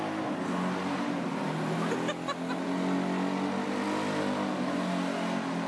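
Holden Gemini's freshly built 360ci V8, held at high revs with a slightly wavering pitch during a burnout, the rear tyres spinning against the road.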